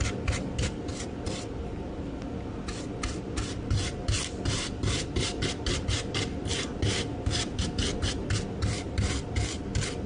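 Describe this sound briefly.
Small brush wet with rubbing alcohol scrubbing back and forth over a laptop logic board.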